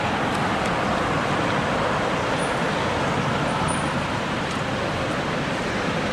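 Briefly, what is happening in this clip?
Steady outdoor background noise, an even hiss with no distinct source.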